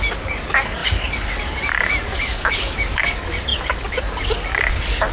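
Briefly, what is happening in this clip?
Purple gallinule calling.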